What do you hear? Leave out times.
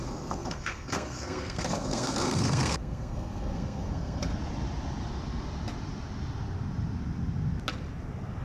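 Skateboard wheels rolling on concrete in spells, with sharp clacks of the board's tail popping and the deck slapping down during flatground tricks.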